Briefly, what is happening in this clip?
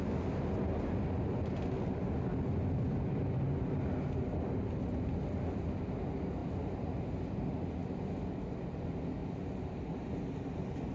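Tokyo Metro 08 series subway train pulling away and accelerating, heard at the gangway between cars.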